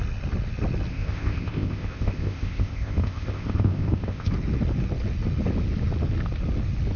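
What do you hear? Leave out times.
Mountain bike rolling fast down a dry dirt trail.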